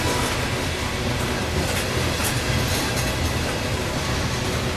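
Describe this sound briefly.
Freight train of tank cars rolling past close by: a steady rumble of steel wheels on the rails, with an occasional faint click.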